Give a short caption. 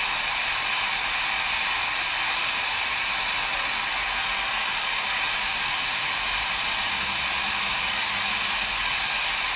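Steady, loud FM radio static hiss from an e-book reader's built-in FM radio tuned to 101.8 MHz, with no station audio coming through.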